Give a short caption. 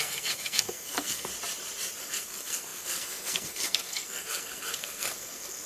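Wood being worked with hand tools.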